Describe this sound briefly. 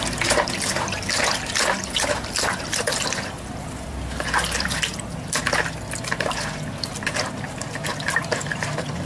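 Hands swishing and rubbing peeled raw shrimp in a plastic basin of water.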